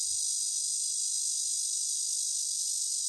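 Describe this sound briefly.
Cicada singing.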